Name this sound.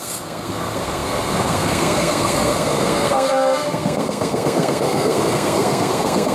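freight train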